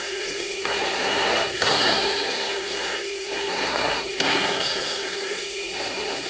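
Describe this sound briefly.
Cockpit audio of a US Air Force fighter's recorded intercom and radio.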